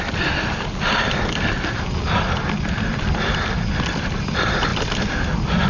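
Mountain bike descending a downhill trail at race speed: tyres on dirt and rock, the bike rattling and clattering over rough ground, with a heavy wind rumble on the microphone.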